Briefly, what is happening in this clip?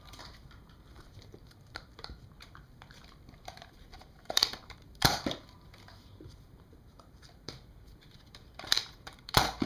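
Nerf Nite Finder dart blaster being test-fired over and over.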